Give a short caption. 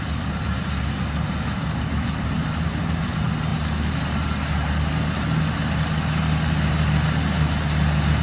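A dump truck's backup alarm beeping steadily while it reverses, over the low rumble of heavy engines. The engine sound gets louder as the truck comes closer.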